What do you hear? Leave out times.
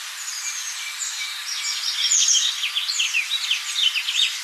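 A dense chorus of many small birds chirping, with quick high twitters overlapping without a break.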